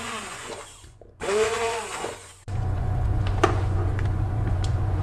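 Hand-held immersion blender puréeing a pot of pumpkin, carrot and potato soup, run in two short bursts that each spin up and wind down. It is followed by a steady low hum and a light click.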